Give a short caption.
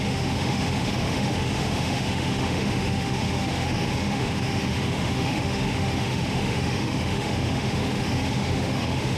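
Passenger ferry's engines running with a steady low drone and a constant higher whine above it, heard from the open deck.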